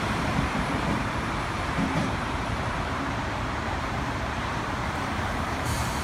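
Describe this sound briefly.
Railway station platform background noise: a steady rumble of trains and traffic.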